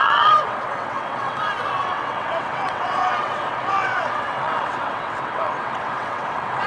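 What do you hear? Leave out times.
Scattered shouts and calls from football players and coaches on the sideline during a play.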